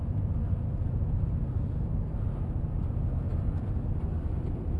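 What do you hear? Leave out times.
Steady engine and road rumble inside a moving coach bus at highway speed.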